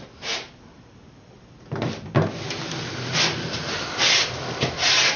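A model steam engine on its wooden base being turned around by hand on a newspaper-covered bench: a knock about two seconds in, then repeated scraping and paper rustling about once a second as it is shifted around.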